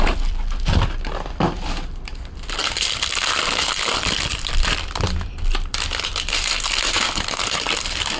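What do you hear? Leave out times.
Foil trading-card pack wrappers being torn open and crinkled by hand, pack after pack, in repeated bursts of crackling with short pauses between.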